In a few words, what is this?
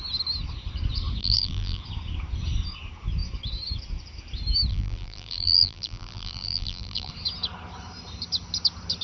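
bird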